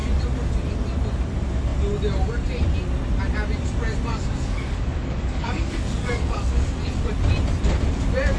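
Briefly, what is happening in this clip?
Cabin noise of a Transmilenio bus rapid transit bus under way: a steady low engine and road rumble, with indistinct voices over it and a single sharp knock late on.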